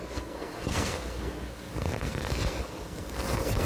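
Rustling and shuffling of a person moving about close to the microphone, with a few soft knocks, as a dropped card is picked up. A sharper knock comes near the end.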